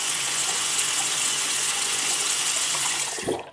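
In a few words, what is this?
water tap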